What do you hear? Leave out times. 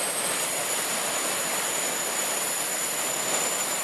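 Floodwater rushing over a dam spillway, a steady roar.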